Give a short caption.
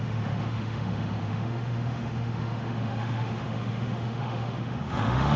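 Truck-trial prototype's engine running slow and steady as it crawls over an obstacle.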